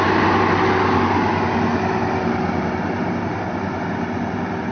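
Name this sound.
combine harvester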